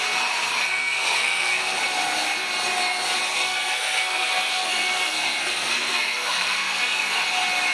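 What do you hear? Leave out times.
Loud, steady machine noise: a high-pitched whine over a hiss, barely changing.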